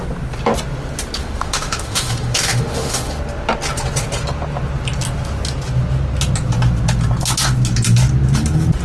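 Irregular light clicks and taps of small parts and tools being handled on a workbench, with a sharper knock about half a second in, over a steady low hum.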